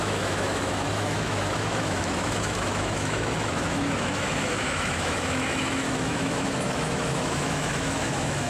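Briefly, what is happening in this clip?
Ferrari 599 GTO's V12 engine running steadily at low revs as the car moves slowly in traffic. It is loud and close, with general street traffic noise around it.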